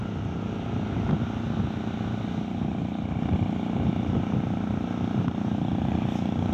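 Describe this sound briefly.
Yamaha Aerox scooter's single-cylinder engine, bored out to 190cc, running steadily under load as the scooter is ridden uphill.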